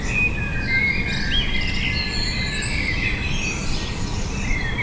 Katesgrove, Reading, UK - Dawn Chorus
The birds were singing so loudly I couldn't sleep, so I decided to record them instead, by suspending a pair of Naiant X-X microphones out of the window.
22 May, 04:00